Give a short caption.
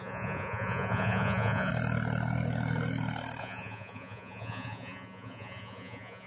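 Solis 5015 E 4WD tractor's diesel engine running steadily under load while its rotovator churns a flooded paddy.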